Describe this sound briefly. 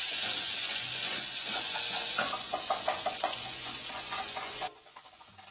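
Garlic sizzling as it fries in oil in a saucepan, stirred with a wooden spoon.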